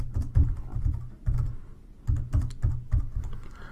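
Computer keyboard typing: an uneven run of keystrokes, several a second, broken by a couple of short pauses.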